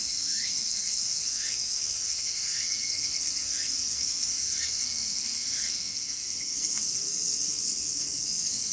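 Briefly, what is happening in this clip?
A steady, high-pitched chorus of insects buzzing without a break.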